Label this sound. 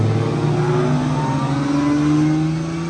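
car engine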